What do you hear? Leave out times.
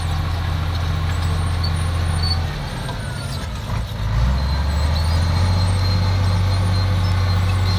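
Komatsu D53A crawler bulldozer's diesel engine running steadily under load as it pushes earth with its blade.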